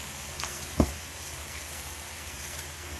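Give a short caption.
Hands squeezing and mixing a chicken and tokwa mixture in a stainless steel bowl.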